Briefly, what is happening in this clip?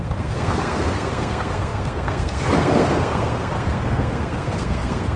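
Small waves washing on a sandy shore, with wind rumbling on the microphone.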